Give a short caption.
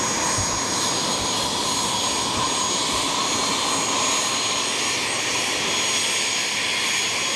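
Hawker 125-series business jet's engines whining steadily as it taxis close by, with a light aircraft's propeller engine running nearby.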